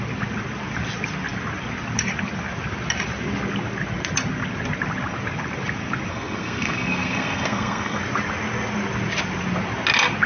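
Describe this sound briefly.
A pan of chicken bubbling hard over a wood fire: a steady bubbling hiss.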